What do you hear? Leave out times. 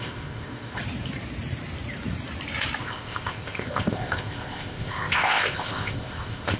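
Rural outdoor ambience: a steady high-pitched drone throughout.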